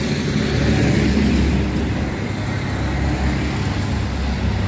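Steady rumble of passing road traffic, swelling a little about a second in.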